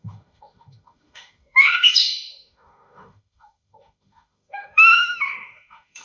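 Baby monkey giving two high-pitched calls about three seconds apart, each under a second long, with faint small knocks and rustles between them.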